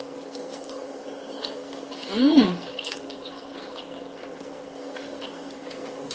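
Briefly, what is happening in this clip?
Wet chewing and slurping of Samyang carbonara fire noodles and chewy rice cakes eaten with chopsticks: soft, scattered mouth clicks and smacks over a steady low hum.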